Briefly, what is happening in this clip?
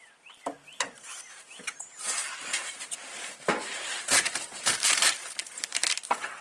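Irregular metal clinks and scrapes of a wrench and steel mower blade against the blade spindle nut and the underside of the mower deck as the blade is held in place and the nut is turned, with rustling between the clinks.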